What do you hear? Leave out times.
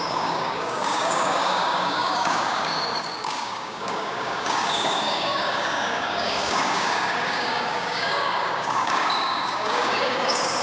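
A wall-ball game on an indoor handball court: the rubber ball repeatedly smacks off the wall and floor, with players' voices, all echoing in the large hall.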